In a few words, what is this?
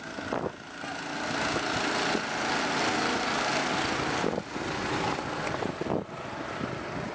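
boat engine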